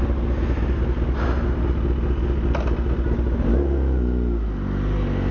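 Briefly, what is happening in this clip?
Kawasaki ZX-10R's inline-four engine running steadily.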